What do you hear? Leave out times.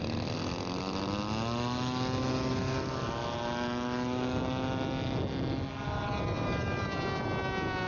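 Two model warbirds' single-cylinder two-stroke petrol engines, a DLE 20cc in a Hurricane and a DLE 35cc in a Spitfire, running at high throttle.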